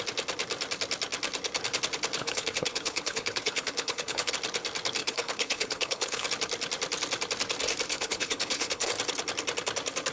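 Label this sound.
mechanism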